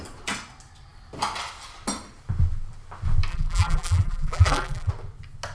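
Handling noise: scattered clicks and clinks of small hard tools and parts, with a run of dull thumps in the middle and plastic parts being set into the pack near the end.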